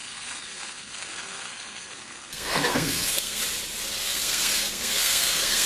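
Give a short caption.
Cubed tofu sizzling and frying in hot oil in a wok while it is stirred with a wooden spatula.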